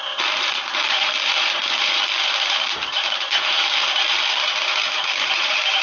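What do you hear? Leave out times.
MIG welder arc crackling and spitting as it lays a bead, sparks and spatter flying.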